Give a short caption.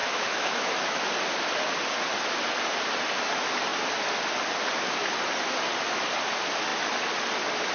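Fast mountain stream rushing over boulders in shallow rapids: a steady, loud rush of white water.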